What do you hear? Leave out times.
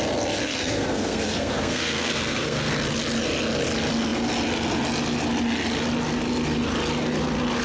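Racing powerboat engines running at high revs: a loud, steady drone with a rushing noise on top.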